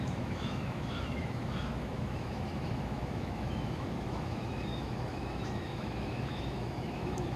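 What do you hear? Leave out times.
Harbor ambience.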